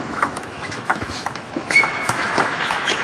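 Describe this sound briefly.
Table tennis rally: the ball clicking off rackets and table again and again, over the steady hum of the crowd in the hall.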